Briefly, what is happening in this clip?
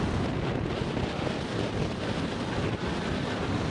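Strong wind blowing across the microphone as steady, dense buffeting.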